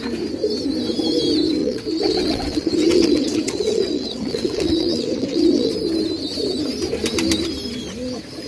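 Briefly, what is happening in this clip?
A flock of domestic fancy pigeons cooing, many low coos overlapping without a break.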